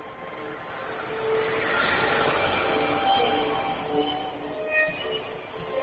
Amsterdam - to no one
govorit golos odnovo tsjeloveka
Amsterdam Zuidoost, The Netherlands, 12 December 2010, 16:37